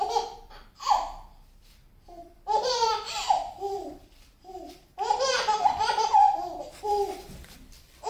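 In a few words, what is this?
baby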